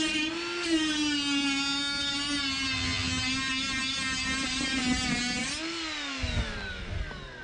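Cordless Milwaukee die grinder with a flap disc running at a steady whine while grinding through the folded hem of a steel door skin; about half a second in its pitch dips and then picks back up. Near the end the trigger is let go and the motor winds down in a falling whine.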